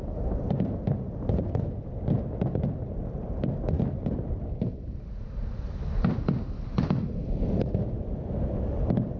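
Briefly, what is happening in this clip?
Aerial fireworks shells bursting in rapid, overlapping bangs and crackles over a continuous low rumble.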